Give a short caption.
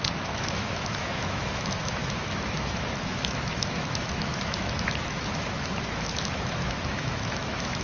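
Steady rain falling on grass, trees and a wet paved path, with sharp ticks of nearby drops scattered through the hiss.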